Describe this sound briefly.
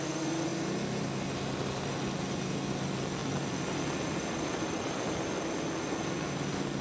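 Multirotor camera drone's electric motors and propellers: near silence.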